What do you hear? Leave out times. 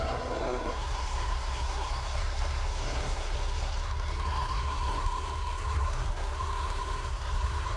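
Tractor diesel engine idling steadily: a constant low rumble with a thin, slightly wavering whine above it.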